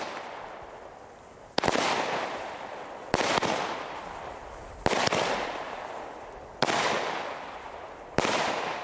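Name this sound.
firework battery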